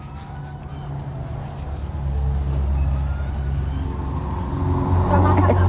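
Low, steady motor rumble that grows louder from about two seconds in.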